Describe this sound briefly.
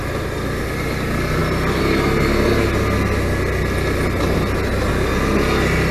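Can-Am Outlander 570 ATV's V-twin engine running under way, its pitch rising and falling with the throttle.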